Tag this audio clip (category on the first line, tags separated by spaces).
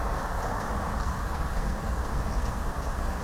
Soundscapes > Nature
soundscape natural-soundscape phenological-recording field-recording nature meadow alice-holt-forest raspberry-pi